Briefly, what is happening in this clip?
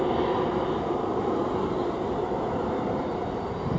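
Boeing 737-800's CFM56 jet engines spooling up.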